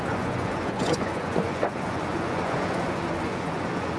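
A few small metal clicks as needle-nose pliers work the small hardware on an elevator trim tab servo linkage, heard over a steady background noise.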